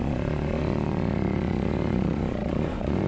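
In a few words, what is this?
motorcycle engine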